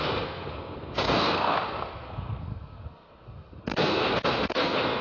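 Aerial fireworks bursting overhead: three loud booms, the second about a second after the first and the third nearly three seconds later, each trailing off in a long fading crackle.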